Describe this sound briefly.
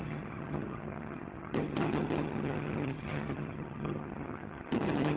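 Several consumer F3 firework cakes firing at the same time: a dense, continuous rattle of launches, bursting breaks and crackle.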